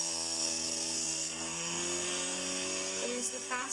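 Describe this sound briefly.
Simple reed-switch electric motor with a neodymium-magnet rotor, running on 6 V from four AA batteries.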